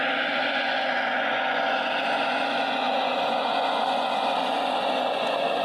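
Hydraulic pump of a radio-controlled Liebherr R 970 model excavator whining steadily as the boom and arm move.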